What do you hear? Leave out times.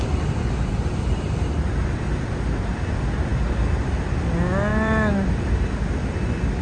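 City street ambience: a steady low rumble of distant traffic.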